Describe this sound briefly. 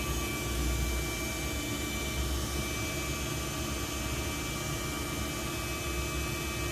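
Mazak Integrex e-1850V/12 II multitasking CNC machine running: a steady mechanical hum and noise with several constant high tones over it.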